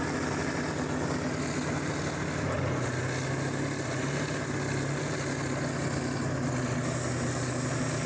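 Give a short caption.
Diesel engines of Kirovets K-700-series articulated tractors working hard, one dragging the other out of deep mud on a cable: a loud, steady heavy engine drone whose pitch steps up and down a few times as the revs change.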